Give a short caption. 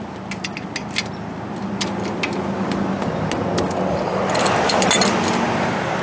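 Light metallic clinks and clicks of a hand wrench on the brake caliper bolts and caliper hardware as the caliper is unbolted.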